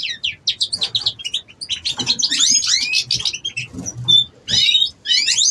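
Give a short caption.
Caged finches singing and twittering: quick runs of high chirps, trills and sweeping notes, several birds overlapping.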